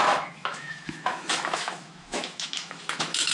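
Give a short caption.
Scattered metallic clinks and clatter of hand tools and sockets handled against metal.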